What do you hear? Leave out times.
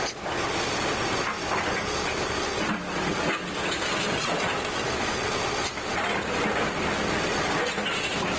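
Caterpillar 320D2 hydraulic excavator working: its diesel engine runs steadily under the hydraulic load, broken by several brief drops in level.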